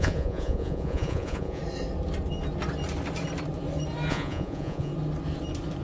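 A steady low rumbling drone with a few faint clicks, typical of a horror film's ambient soundtrack.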